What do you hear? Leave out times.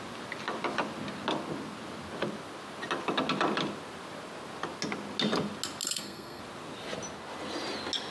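Spanners and a socket ratchet tightening large bolts and nuts on a steel tractor pump bracket.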